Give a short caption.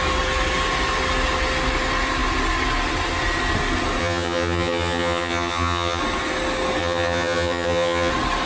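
iRobot Roomba 694 robot vacuum running across a hardwood floor.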